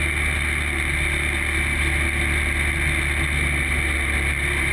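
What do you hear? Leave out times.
Motorcycle engine running under way, heard from on the bike over steady wind noise.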